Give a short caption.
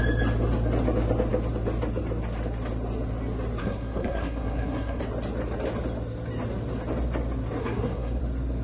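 Sany mini excavator's diesel engine running steadily with a hum from the hydraulics as the boom, arm and bucket move, and a few sharp metal clanks.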